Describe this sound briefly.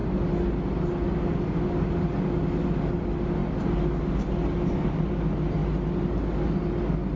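Steady jet-engine drone with a constant hum tone, heard from inside the cabin of an Airbus A320 taxiing along the runway.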